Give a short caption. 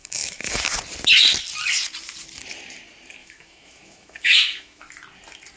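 German Giant rabbits biting and chewing crisp leafy greens: irregular short crunches and tearing, with two longer stretches of rustling.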